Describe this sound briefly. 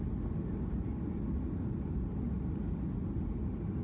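Steady low rumble inside the cabin of a Southwest Airlines Boeing 737 during its landing rollout on the runway, with spoilers raised as it slows down.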